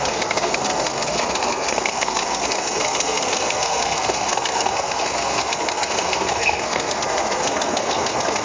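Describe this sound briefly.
Miniature steam locomotive running along the track: a rapid, steady mechanical rhythm of exhaust chuffs and wheels on the rails.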